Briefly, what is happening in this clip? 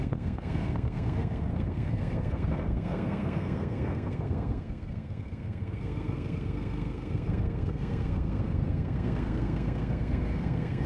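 Motor vehicle engine running steadily under load, its pitch rising and falling with the throttle.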